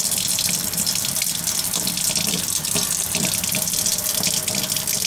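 Kitchen tap running a thin, steady stream into a stainless steel sink, with small irregular splashes and ticks over the steady hiss of the water.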